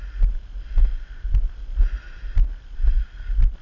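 Footsteps on grassy ground at about two a second, each one a low thud picked up through a body-worn camera, over a faint steady hiss.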